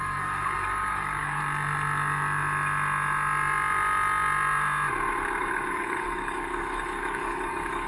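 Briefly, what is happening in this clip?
380-size brushed electric motors of an RC harbour boat running steadily with a constant whine, heard from a camera on the bow, with water splashing at the hull.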